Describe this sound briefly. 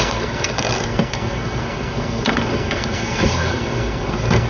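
Socket wrench on a long extension undoing a steering-wheel airbag mounting bolt.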